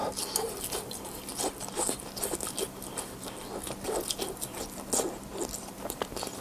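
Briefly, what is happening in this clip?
Close-miked open-mouth chewing of tteokgalbi, a Korean grilled minced-beef patty: wet smacking with many sharp, irregular mouth clicks.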